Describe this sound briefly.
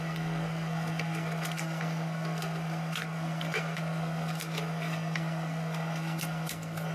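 Scissors snipping and clicking through clear plastic wrap.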